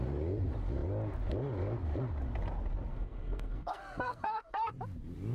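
Suzuki GSX-R1000 K2 superbike's inline-four engine revving up and down in repeated throttle blips off-road. About three and a half seconds in there is a brief, higher wavering tone before the engine tone returns.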